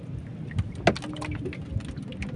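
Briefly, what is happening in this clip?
Low, steady rumble of a small fishing boat sitting on the water.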